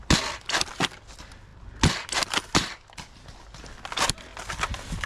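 Foam-dart Nerf blasters firing during a game: a string of about seven sharp, irregular snaps, with a steady outdoor rustle underneath.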